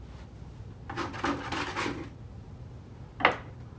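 A paintbrush worked in a cup of thick acrylic paint: about a second of scraping and swishing a little after the start, then one sharp tap near the end.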